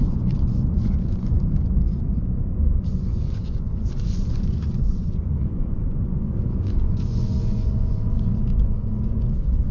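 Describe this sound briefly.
Lexus RC350 F Sport's 3.5-litre V6 and road noise heard from inside the cabin while driving: a steady low drone, with a few brief hissy bursts over it.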